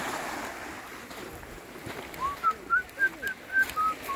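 A bird calling: a run of about eight short, clear whistled notes, roughly three a second, that climb and then fall back in pitch, starting about halfway in. Under it is a soft steady hiss of small surf on the beach.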